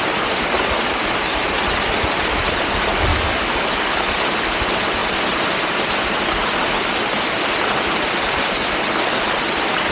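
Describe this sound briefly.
Small woodland stream cascading over rocks: a steady rush of water.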